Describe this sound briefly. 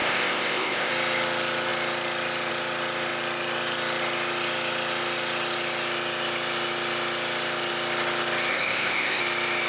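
Small gas-engine pressure washer running steadily under load while a foam cannon sprays soap, the engine's drone mixed with the hiss of the spray.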